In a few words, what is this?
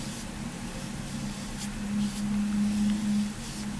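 hum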